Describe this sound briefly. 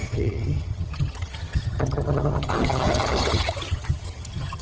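A hooked smallmouth bass splashing and thrashing at the surface beside a small boat, with wind rumbling on the microphone.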